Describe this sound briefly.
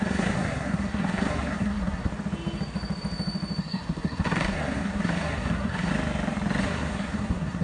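Engine of a 1984 Honda 50cc step-through motorcycle, a 49 cc single-cylinder four-stroke, running steadily through its original silencer.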